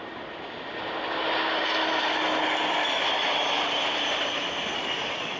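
Diesel-hauled passenger train passing on the rails, its coaches' wheels rolling and clattering. It swells to its loudest about one and a half to three and a half seconds in, then fades as the train moves away, with a faint high wheel squeal in the middle.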